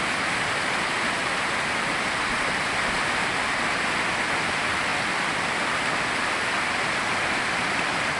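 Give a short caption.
River water rushing over rocks: a steady, unbroken rush.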